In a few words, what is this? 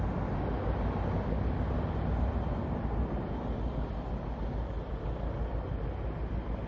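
helicopter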